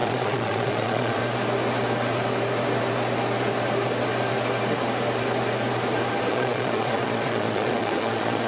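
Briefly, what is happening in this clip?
Compact rice mill running steadily while milling rice: a constant mechanical drone with a low hum under it and no changes.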